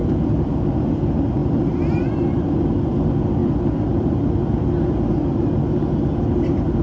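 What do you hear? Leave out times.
Steady cabin roar inside a Boeing 737-700 in flight: the engine and airflow noise holds even throughout.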